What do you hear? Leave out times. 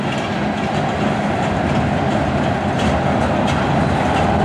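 Freight train cars rolling past: flatcars loaded with large pipe, tank cars and open-top hoppers. A steady rumble of steel wheels on rail.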